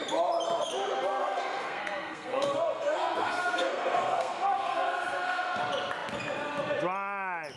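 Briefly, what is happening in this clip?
Basketball being dribbled on a hardwood gym floor during live play, with players' voices calling out over the echoing gym noise.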